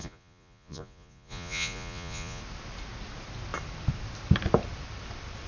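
A few separate light clicks and clinks of small metal carburetor parts being handled as the carburetor's top cover is taken off and its slide spring exposed.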